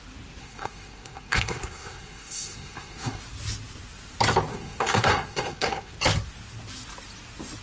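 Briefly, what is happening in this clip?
Hands handling a washing machine's rubber drain bellows hose and a small plastic glue bottle for a drain-leak repair: scattered clicks, rubbing and rustling.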